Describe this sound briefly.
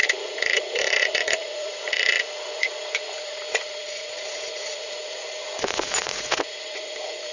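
Flux-core wire welder (Titanium Easy Flux 125) laying tack welds on steel.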